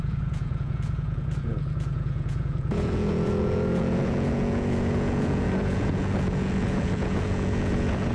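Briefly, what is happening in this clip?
Motorcycle engine running at road speed with wind rush, heard from a bike-mounted camera.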